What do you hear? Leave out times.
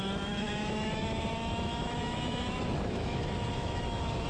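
IAME X30 125cc single-cylinder two-stroke kart engine at racing speed.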